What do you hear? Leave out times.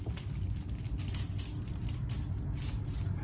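Irregular crinkling and crackling of thin plastic as a drinking straw is pulled off a small drink carton and unwrapped, with a few sharper crackles.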